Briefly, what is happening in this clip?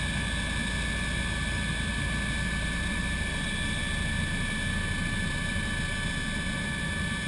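Cabin noise inside a Bo-105 helicopter in flight: its twin turbine engines and rotor running steadily, a low rumble under steady high whining tones.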